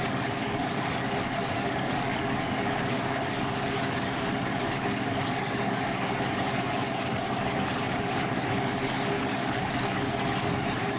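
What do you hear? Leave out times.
Bhatura deep-frying in hot oil, a steady sizzle, with a steady low hum underneath.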